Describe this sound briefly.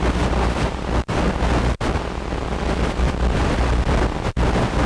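Loud, steady rushing noise with a low hum from the onboard FPV camera of a UMX Radian RC glider in powered flight: airflow and the electric motor and propeller.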